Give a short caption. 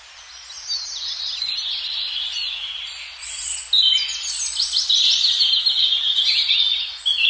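Calligraphy pen nib scratching across paper in a run of short writing strokes.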